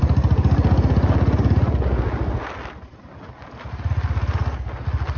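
Royal Enfield Classic 350's single-cylinder engine pulling the motorcycle along under throttle, its exhaust thumping rapidly and evenly. The thump drops away for about a second near the middle, then builds again as the bike works up through the gears. Wind on the microphone.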